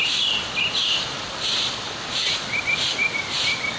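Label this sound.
broom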